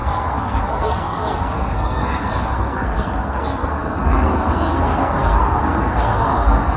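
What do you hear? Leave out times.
Small birds chirping in the background, many short high calls scattered throughout, over a steady rushing noise and a low rumble.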